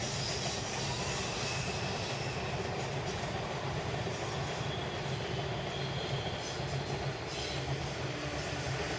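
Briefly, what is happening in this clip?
Freight train of tank wagons rolling over a concrete viaduct: a steady, loud rumble of steel wheels on rail with clickety-clack and thin, high wheel squeal.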